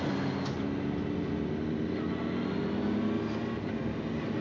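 A motor vehicle running at a steady speed: a steady engine hum with a thin high whine above it.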